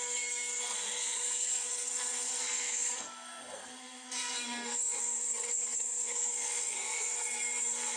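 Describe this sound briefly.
CNC router spindle whining steadily while a tapered ballnose bit mills a pocket in a block of Osage orange, with the rasp of the cut over the whine.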